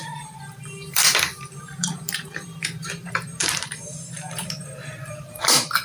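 Loud, short slurps as the meat of spicy cooked paddy snails (tutut) is sucked out of the shells: four of them, at the start, about a second in, near the middle and near the end. Smaller clicks come in between.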